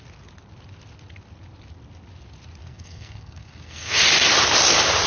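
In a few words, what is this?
leaves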